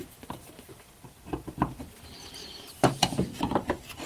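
Light clicks and taps of a metal combination square and a pencil being handled against an ash hardwood block on a bench while marking out, with a quick cluster of taps a little after two and a half seconds in.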